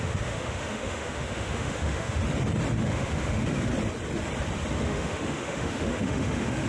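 Muddy floodwater rushing down a rocky wadi in spate, a steady noisy roar, with wind gusting on the microphone.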